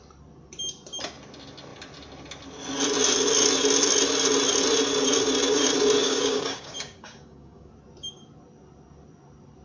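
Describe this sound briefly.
SIEG SC4 bench lathe running during a screw-cutting pass on a brass rod. A few clicks come first.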